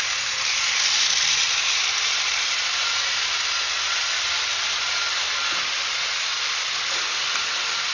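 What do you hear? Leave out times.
Several battery-powered plastic toy trains running at once on plastic track: a steady high whirring of small motors and gears.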